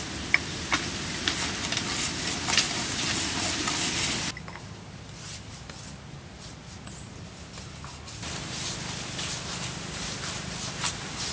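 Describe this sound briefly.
Paintbrush scrubbing paint onto rough concrete: a scratchy rubbing of brush strokes with a few light clicks and knocks.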